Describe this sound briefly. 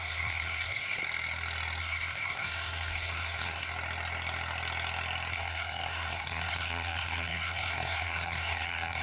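Farm tractor's diesel engine running steadily while it drags a suhaga (wooden plank leveller) over the field.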